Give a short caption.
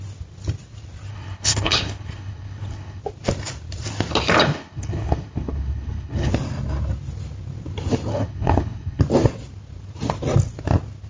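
Cross-stitch needle piercing Aida fabric and embroidery floss being drawn through it.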